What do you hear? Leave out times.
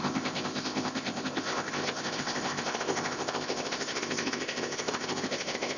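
Battery-powered toy train's small electric motor and plastic gears whirring steadily as it runs along plastic track.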